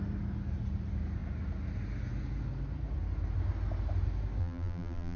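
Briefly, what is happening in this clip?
A car engine idling steadily nearby, a low, even hum and rumble.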